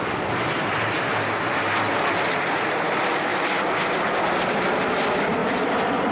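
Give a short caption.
Jet engines of a formation of Aermacchi MB-339 PAN jet trainers flying overhead: a loud, steady roar.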